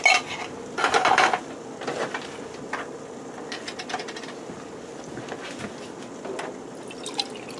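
A few knocks and clicks of kitchen items being handled, the loudest a short clatter about a second in, then milk poured from a plastic gallon jug into an empty soup can near the end.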